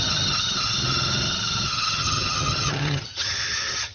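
Uaoaii cordless brushless impact wrench with a drill-chuck adapter, running a twist bit into wood on its lowest setting, its motor whining steadily. It eases off briefly about three seconds in, runs again, then stops just before the end.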